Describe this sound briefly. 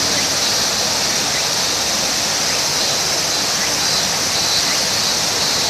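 Steady, unbroken, high-pitched drone of a summer insect chorus.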